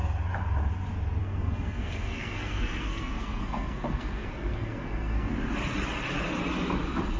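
Cars driving past close by on a wet road: a steady low engine rumble with tyre hiss that swells as vehicles go by, about two and a half seconds in and again about six and a half seconds in.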